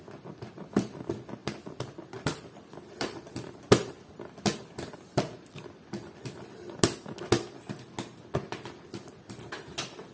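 Folding hand fan with wooden ribs and a fabric leaf, waved fast and batted by a kitten's paws: irregular sharp clacks and flaps, a few each second.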